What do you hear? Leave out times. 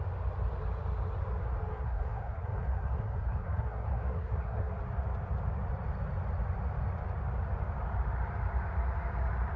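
Steady low engine drone and tyre and road noise of a Chevrolet motorhome driving at highway speed, heard from inside the cab.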